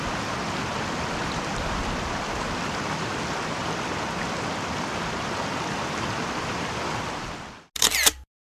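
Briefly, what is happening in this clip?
Small mountain headwater stream running over rocks.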